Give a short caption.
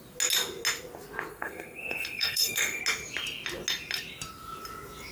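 Metal spoon clinking and scraping against a small ceramic dish as ground spice is knocked out into the pot: one click.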